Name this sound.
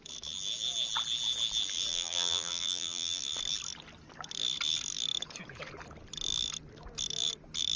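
fly reel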